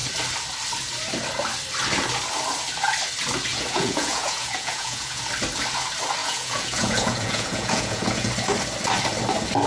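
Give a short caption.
Kitchen tap running into a stainless steel sink while things are washed by hand under the stream.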